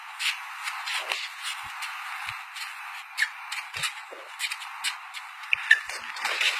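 Boxing sparring: gloves smacking and sneakers scuffing on concrete, a string of sharp, irregular slaps and scrapes over a steady hiss, the loudest slap about five and a half seconds in.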